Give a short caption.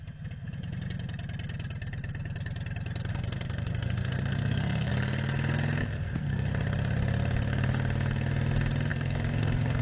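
Motorcycle engine running at idle.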